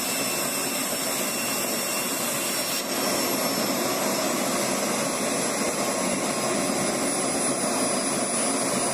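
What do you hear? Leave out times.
Micro turbojet engine spinning with a steady rush of air and a thin high-pitched turbine whine.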